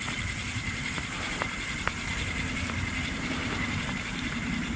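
Spinning reel cranked steadily to retrieve a lipless crankbait: a soft, even whir with a few light clicks, over a low outdoor rumble.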